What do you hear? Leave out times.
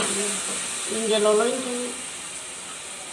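Milk poured into a hot kadai of fried vermicelli, hissing and sizzling as it hits the pan.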